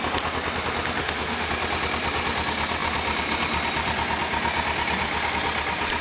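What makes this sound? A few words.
motorcycle engine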